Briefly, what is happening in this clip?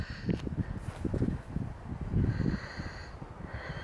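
Irregular low rumbling and buffeting on a handheld camera's microphone, wind and handling noise as the camera is carried over a rocky shingle beach, with a few knocks.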